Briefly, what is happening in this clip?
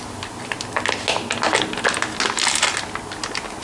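Crinkling and rustling of a cream cheese wrapper as the block is pushed out of it.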